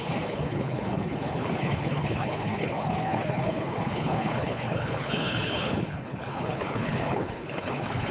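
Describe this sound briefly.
Motorcycle riding slowly through dense street traffic.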